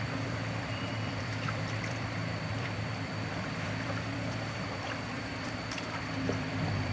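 A small engine running steadily with a low hum, under an even hiss of flowing water, with a faint steady high-pitched tone.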